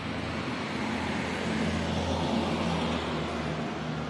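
A motor vehicle driving past on the road, its engine and tyre noise swelling to a peak about one and a half to two and a half seconds in and then fading away.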